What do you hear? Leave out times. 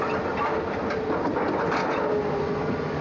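Motor vehicle engine running steadily, heard from inside the cab, with a faint wavering whine and scattered light clicks over it.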